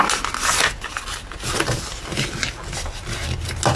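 A sheet of paper pattern being folded into pleats by hand: soft paper rustling with a few short crinkles, and one sharper paper rustle just before the end.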